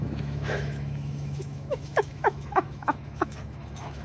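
Alaskan Malamute giving a quick run of about six short yips, each falling in pitch, starting about two seconds in.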